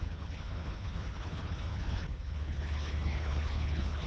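Steady rush of heavy rain with wind rumbling on the microphone, swelling a little in the second half.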